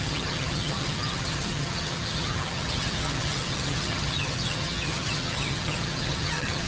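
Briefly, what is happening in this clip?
Many small birds chirping and calling over a steady low rumble of outdoor background noise.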